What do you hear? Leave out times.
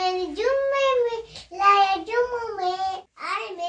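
A young girl singing a short tune in phrases of held notes that rise and fall, with brief pauses between phrases.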